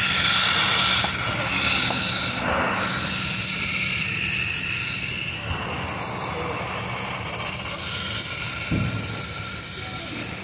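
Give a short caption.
Hissing and rustling noise that swells and fades, over a faint steady hum.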